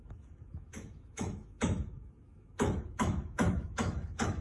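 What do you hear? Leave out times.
Hammer striking a wooden boat hull's planking, nailing it to a freshly steamed oak rib held from inside: a few separate blows.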